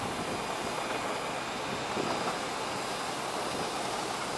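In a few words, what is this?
industrial machinery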